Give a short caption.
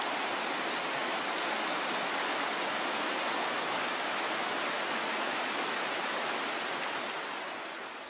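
Sacramento River rushing over rocks in shallow rapids.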